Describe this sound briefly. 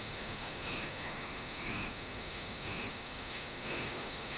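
Cicadas shrilling in a steady, loud summer chorus.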